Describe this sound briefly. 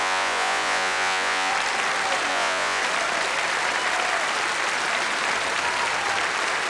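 Opera-house audience applauding steadily during a curtain call, with voices calling out here and there over the clapping.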